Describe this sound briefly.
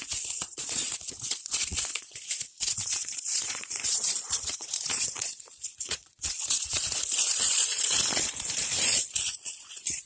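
Clear plastic shrink-wrap crinkling and tearing as it is pulled off a DVD box set.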